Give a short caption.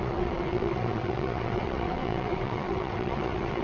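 Alstom Metropolis C830C metro train running at speed through a tunnel, heard from inside the car: a loud, steady rumble of wheels on rail with a constant hum.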